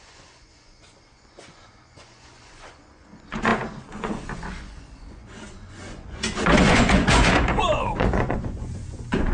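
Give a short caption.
Metal-framed storage rack being levered and moved about.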